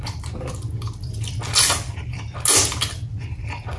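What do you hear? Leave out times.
Instant noodles being slurped off a fork and chewed by a man eating.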